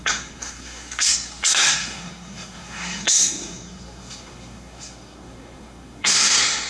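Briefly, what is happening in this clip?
A magazine-fed repeating pistol crossbow is fired again and again at close range.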